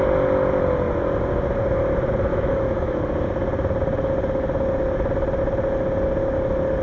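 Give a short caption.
Motor vehicle engine slowing down.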